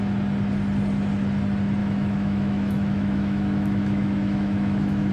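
Steady, unchanging hum of a microwave oven running while it heats food.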